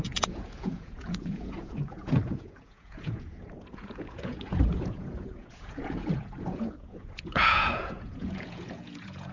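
Water sloshing against a small fishing boat's hull at sea, with knocks and clicks of gear on board; two sharp clicks right at the start, a short loud rush about seven and a half seconds in, then a low steady hum near the end.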